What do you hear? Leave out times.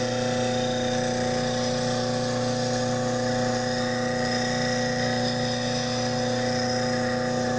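A homemade grinder, a cement mixer's electric motor spinning a treadmill flywheel faced with 120-grit sandpaper, runs with a steady hum. A steel spindle gouge is held against the abrasive throughout, adding a continuous grinding noise.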